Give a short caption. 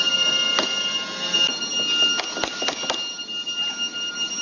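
Electric drill driving screws into a plywood shipping crate: repeated short knocks and clicks over a steady high-pitched whine.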